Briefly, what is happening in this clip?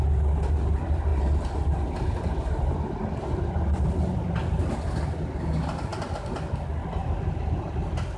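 MAN ND323F (Lion's City DD) double-deck bus running along the road, heard from inside the upper deck.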